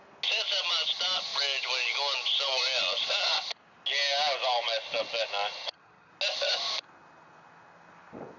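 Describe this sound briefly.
Railroad two-way radio chatter coming over a scanner: tinny, clipped voice transmissions that cut in and out abruptly, with short gaps of quieter background between them.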